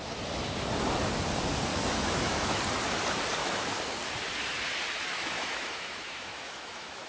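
Ocean surf rushing: a wave washing in swells about half a second in, holds, and slowly fades away.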